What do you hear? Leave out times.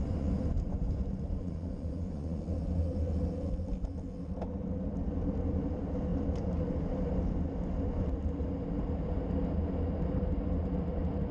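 Steady wind rumble buffeting a handlebar-mounted GoPro Session on a road bike descending at speed, mixed with road noise from the tyres on asphalt and a steady hum.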